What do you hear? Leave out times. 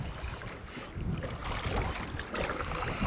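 Kayak paddle strokes dipping and splashing in choppy sea water, under a heavy, gusting wind rumble on the microphone.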